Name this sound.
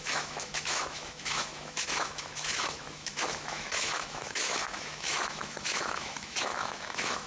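footsteps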